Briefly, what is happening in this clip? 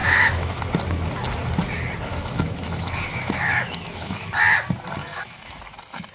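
A wooden dal churner twirled in a clay pot of thick lentils, knocking against the pot and sloshing through the dal.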